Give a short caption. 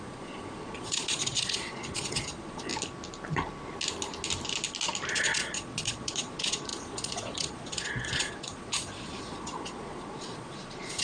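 Light clicking and crinkling from fingers handling fly-tying materials as oval tinsel is wound onto a salmon fly hook in a vise, coming in scattered clusters. A faint steady tone runs underneath.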